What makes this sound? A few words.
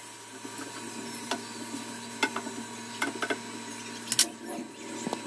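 frying pan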